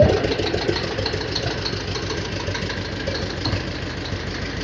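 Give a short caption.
Diesel engine of an old Hamm three-wheel road roller running with an even, rapid beat as the roller works.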